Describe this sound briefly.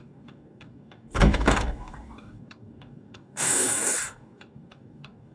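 Key turning in a door lock: a few clicks.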